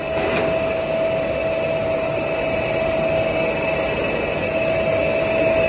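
Giana heavy-duty lathe running with a steady hum and a constant high whine, its carriage engaged in longitudinal power feed. A light click about half a second in as the whine gets louder.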